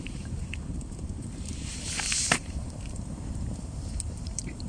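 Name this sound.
campfire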